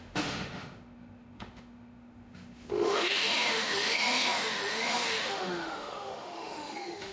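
A handheld electric blower switches on suddenly about two and a half seconds in and runs with a loud, wavering motor whine as it blows dust out of an open laptop. About two seconds later it is released, and the whine falls steadily as the motor spins down. A single knock comes about half a second in.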